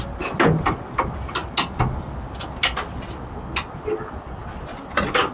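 A series of irregular clicks and knocks, the loudest about two-thirds of half a second in and another cluster near the end, as the lifted body of a 1956 Chevy Bel Air is lowered onto its wooden supports.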